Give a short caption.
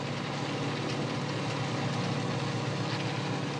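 Fishing boat's engine running steadily under way, a constant low hum with the rush of water past the hull over it, while the purse seine net is shot over the stern.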